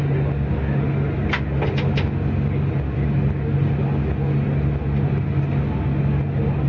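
Steady low engine rumble of a locomotive cab simulator's diesel sound, played through speakers while the controls are worked. A few short clicks come about one and a half seconds in.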